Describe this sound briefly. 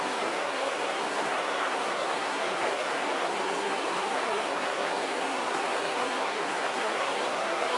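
A small waterfall: river water pouring over a low rock ledge and churning in white water below, a loud, steady rush.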